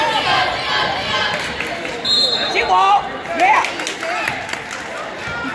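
Basketball being dribbled on a hardwood gym floor amid spectators' voices, with louder shouts about two and a half and three and a half seconds in. A short, steady whistle tone sounds about two seconds in.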